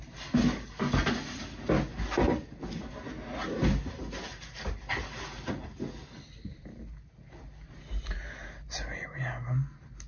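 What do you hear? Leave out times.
Tissue paper rustling and crinkling as a pair of golf shoes is unwrapped and lifted out of its box, with sharp knocks and thumps as the shoes are handled and set down.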